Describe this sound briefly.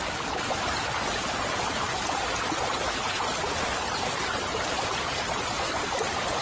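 Steady rushing and trickling of a shallow jungle stream, with a few faint small pops.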